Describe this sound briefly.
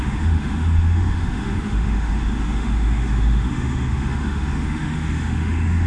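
Caterpillar backhoe loader's diesel engine running steadily close by while the boom and bucket are worked, the low engine rumble swelling and easing a little.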